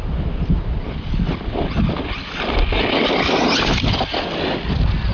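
Budget 1/10 electric RC truck driving over dirt, its tyres scrabbling and scraping. A louder rush of noise comes in about two seconds in and stops abruptly about three and a half seconds in.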